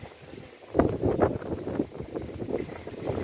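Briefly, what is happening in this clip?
Wind buffeting the microphone, an uneven low rumble.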